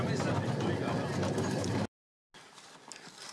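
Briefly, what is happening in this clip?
Open horse-drawn tram car rolling along its rails.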